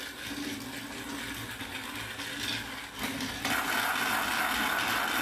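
Battery-powered toy train's small electric motor whirring as the engine runs along plastic track. About three seconds in, a steady higher tone joins it.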